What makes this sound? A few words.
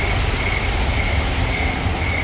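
insects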